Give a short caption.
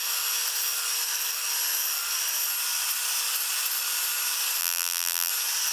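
Angle grinder with a 4-inch grinding pad running continuously with a steady high whine as it grinds a hollow into a clamped block of timber; the pitch shifts slightly now and then as the pad works the wood.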